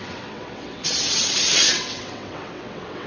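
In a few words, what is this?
bidet sprayer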